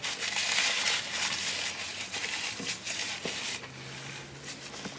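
Paper napkin rustling and crinkling as fingers are wiped, with a few small clicks. A faint steady low hum comes in near the end.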